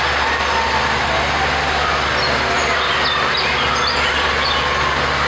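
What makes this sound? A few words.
ambient noise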